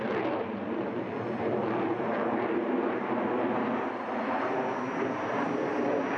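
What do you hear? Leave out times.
Jet noise from a Mikoyan MiG-35 fighter's twin Klimov RD-33MK turbofan engines as it flies overhead, a steady loud rushing sound.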